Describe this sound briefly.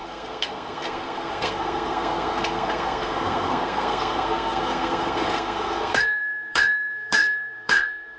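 Hammer blows on a hot wrought iron hammer head against the anvil, each strike ringing out.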